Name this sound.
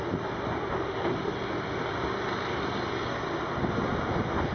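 truck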